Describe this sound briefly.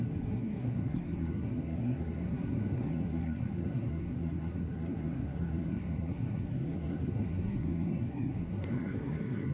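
Boeing 737-900ER cabin noise heard from a window seat over the wing: the CFM56-7B turbofans at climb power give a steady, loud drone with a low hum and a faint higher tone.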